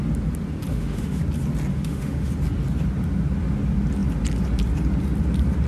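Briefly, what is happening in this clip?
Kitten purring steadily close to the microphone while licking and nibbling its paw: a continuous low rumble with irregular small wet clicks of tongue and teeth.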